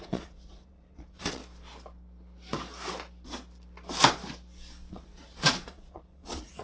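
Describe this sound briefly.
A cardboard shipping box and its styrofoam packing being handled.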